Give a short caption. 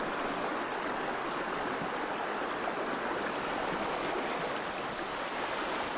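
Small mountain creek running over rocks and riffles: a steady rushing of water.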